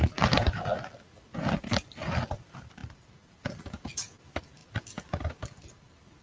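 Computer keyboard keystrokes and mouse clicks, coming in short irregular clusters and dying away near the end.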